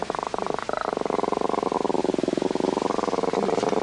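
Small wire-haired dog growling: a low, rattling growl that comes in short bursts at first and runs on without a break from about a second in. It is a warning growl at a hand reaching toward her.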